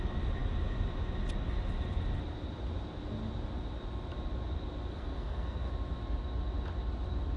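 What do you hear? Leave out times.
Steady low rumble of a ship under way on an open deck.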